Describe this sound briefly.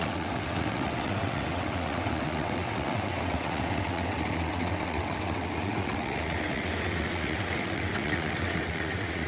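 Dasmesh 912 combine harvester on a John Deere 5075E 75 hp tractor, its diesel engine and threshing machinery running steadily under working load. It is a continuous, even hum that does not change in pitch.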